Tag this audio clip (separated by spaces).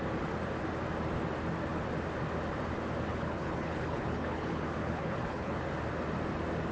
air-conditioning ambiance ambience ambient atmosphere background buzz drone fan hum machine noise vent